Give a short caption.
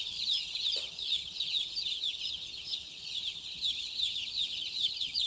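A large flock of young chicks peeping continuously: a dense chorus of high, short, downward-sliding cheeps.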